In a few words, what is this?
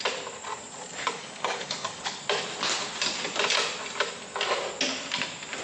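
hammer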